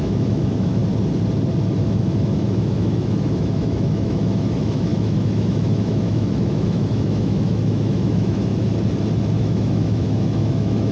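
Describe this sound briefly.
Cabin noise of an Embraer E170 in the climb: the steady rush of its wing-mounted GE CF34-8E turbofans and airflow over the fuselage, with a steady low hum underneath.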